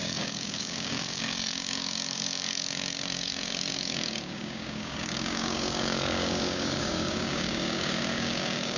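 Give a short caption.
Several small go-kart engines running at racing speed around a dirt track, their pitch rising and falling as the karts pass and lap.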